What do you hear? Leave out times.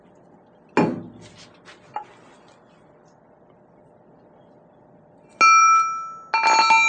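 A few dull knocks as steel parts are handled.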